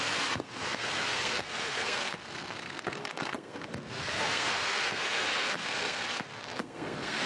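Fireworks display: aerial shells bursting in a rapid string of sharp bangs, several a second at times, over a continuous hissing crackle that swells louder twice in the second half.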